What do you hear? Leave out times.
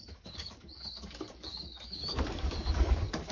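Young racing pigeons begging to be fed, a run of short, wavering, high-pitched squeaks repeated over and over.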